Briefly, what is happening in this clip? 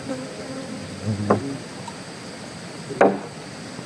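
Steady high insect drone, with five sharp knocks at uneven intervals.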